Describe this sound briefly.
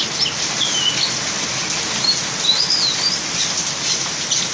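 A young oriental magpie-robin chirping and twittering in scattered bursts of short, high notes over the steady hiss of heavy rain.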